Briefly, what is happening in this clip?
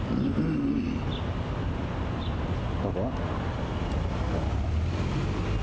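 City street traffic noise, a steady rumble of passing vehicles, with brief snatches of people's voices over it.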